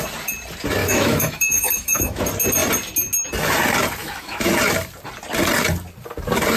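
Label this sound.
livestock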